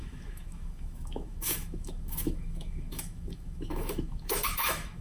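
A person slurping and chewing chow mein noodles: a run of short wet mouth sounds, the loudest and longest slurps about four and a half seconds in.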